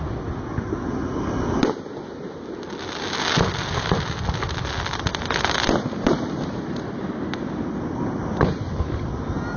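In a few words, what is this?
fireworks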